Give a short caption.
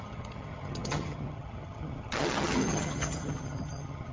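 Shipboard heavy machine gun, an M2 Browning .50 calibre, firing.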